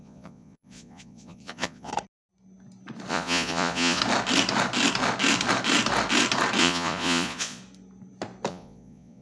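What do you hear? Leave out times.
Manual pull-cord food chopper chopping onion and calabresa sausage.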